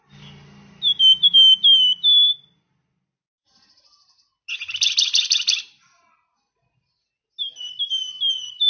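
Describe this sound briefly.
Caged flamboyan songbird singing.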